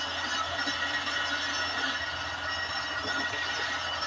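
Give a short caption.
Power sander running steadily against the hardened leaf-spring steel of a kunai blade, polishing it to a shine: a continuous rasping hiss with steady high-pitched whining tones.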